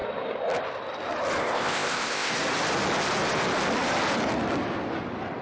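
F/A-18 fighter jet flying past overhead: a loud jet roar that swells about a second in, holds, and eases off near the end.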